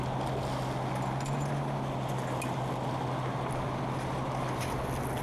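Steady rush of river current flowing over a gravel bar, with a steady low hum underneath. A few sharp clicks and knocks come near the end.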